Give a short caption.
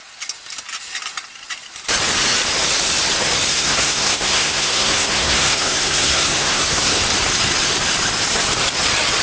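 A steady hiss.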